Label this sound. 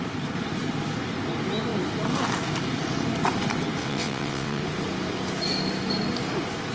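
ambience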